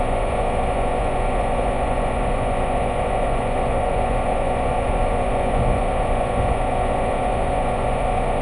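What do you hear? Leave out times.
Water tender fire truck's diesel engine running steadily at idle.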